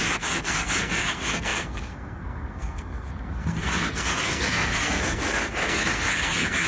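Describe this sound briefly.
A bare hand rubbing and scraping hoarfrost off a car's hood and windscreen in quick, rapid strokes.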